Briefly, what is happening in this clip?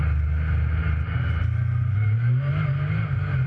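Yamaha YXZ1000R side-by-side's three-cylinder engine running as it is driven, heard from inside the cab, the revs rising and falling with the throttle.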